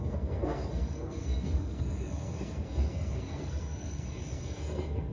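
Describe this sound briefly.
MTR Kwun Tong line C-Train heard from inside the car while running: a steady low rumble of wheels on rail.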